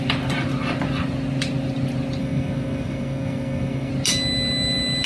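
Riding-mower starter solenoid clicking several times as it is switched on and off from a small battery, a sign that it is working. A faint high steady tone sounds between the clicks, over a low steady hum.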